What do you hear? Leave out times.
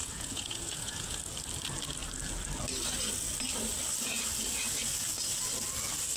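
Spice masala frying in oil in a metal kadhai, sizzling steadily, while a metal spatula scrapes and taps against the pan as it is stirred: the masala being bhuna-fried for a fish curry.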